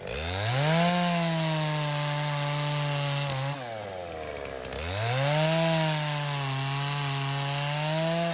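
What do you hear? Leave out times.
Old Dolmar two-stroke chainsaw bucking an elm log.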